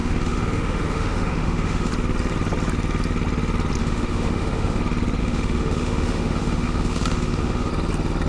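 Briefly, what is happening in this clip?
Small boat engine running steadily, a constant even drone with a few faint clicks over it.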